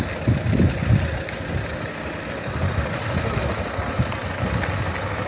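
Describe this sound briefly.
A car driving, its road and engine noise heard from inside the cabin.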